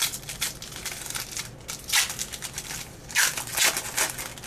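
Shiny foil wrapper of a Diamond Kings baseball card pack being torn open by hand, in short crinkling rips. The loudest rip comes about three and a half seconds in, followed by two more.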